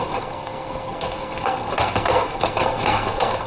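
Electric blade spice grinder running on granulated garden lime, with a steady hum and irregular rattling clicks from the granules hitting the lid and blades, thickest in the middle stretch.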